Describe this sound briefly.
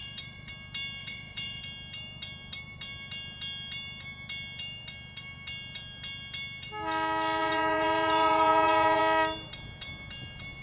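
Heritage diesel-electric locomotives hauling a passenger train.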